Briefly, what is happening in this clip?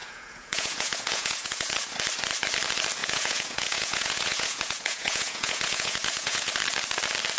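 Happy Boom Peacock Fountain ground firework burning, spraying sparks with dense, continuous crackling.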